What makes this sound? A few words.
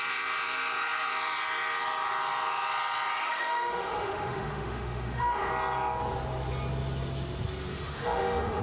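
train horn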